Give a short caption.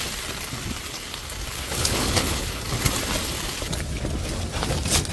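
Storm wind gusting against the car and rain hitting it, heard from inside: a low rumble that swells and eases, with scattered sharp taps.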